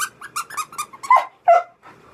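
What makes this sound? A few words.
squeaky toy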